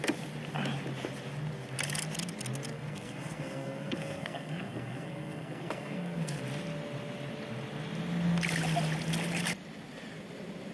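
Water sloshing and trickling beside a kayak, with scattered knocks and clicks, as a yellowtail kingfish is netted and lifted from the water. There is a louder burst of splashing near the end, and a low wavering hum beneath.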